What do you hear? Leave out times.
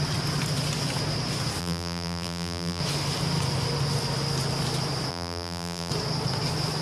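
Forest ambience dominated by a steady high-pitched insect drone.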